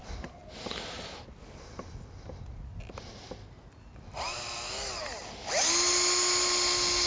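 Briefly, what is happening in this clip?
Cordless drill with a hole saw cutting through the plastic wall of an irrigation valve box.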